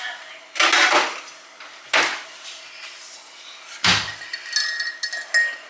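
Kitchen clatter: several sharp knocks, then a heavier thump about three and a half seconds in. After it, a metal spoon clinks and rings against a ceramic mug as it stirs.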